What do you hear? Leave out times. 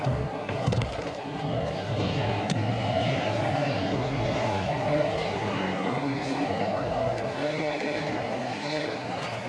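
A boat engine running with a steady drone.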